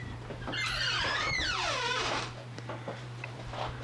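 A drawn-out squeak, rising and then falling in pitch for about a second and a half, over a steady low hum.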